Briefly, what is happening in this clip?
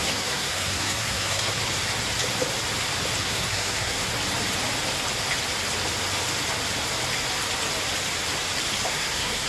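Heavy rain falling steadily onto a flooded street, a dense even hiss.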